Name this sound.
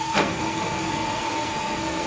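machinery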